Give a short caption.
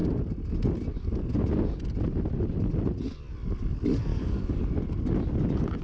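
Off-road dirt bike engine running as the bike rides over rough moorland, mixed with heavy wind buffeting on the camera's microphone.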